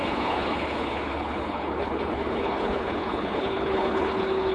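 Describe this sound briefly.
Cab road noise of a 1997 Ford Ranger with a steady whine from its freshly rebuilt rear differential while coasting in fourth gear.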